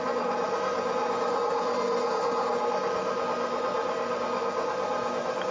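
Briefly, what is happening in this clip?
KitchenAid stand mixer running steadily at low speed, about speed 2, with the whisk attachment whipping frosting: an even motor hum.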